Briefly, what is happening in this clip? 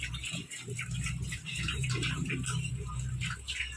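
Duroc × Large White piglets eating wet feed from a trough: irregular smacking, slurping and chewing clicks.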